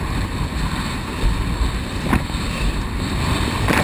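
Steady rush of wind and water on a GoPro's microphone while kiteboarding across choppy sea, with two short sharp knocks, about two seconds in and near the end, as the board hits the chop.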